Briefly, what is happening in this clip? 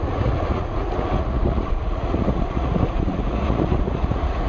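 Wind rushing over a pocket-carried microphone on a moving bike.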